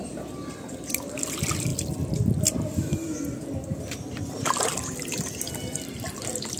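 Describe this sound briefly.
Shallow water splashing and trickling.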